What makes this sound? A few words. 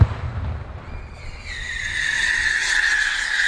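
fireworks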